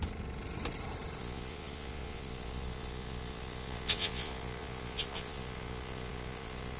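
Small wooden fishing boat's inboard engine running steadily, with a few light clicks and taps, the sharpest a quick cluster about three and a half seconds in.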